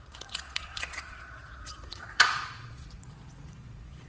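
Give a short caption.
Hands squishing, poking and stretching slime: a series of separate crackly, popping squelches, about seven in all.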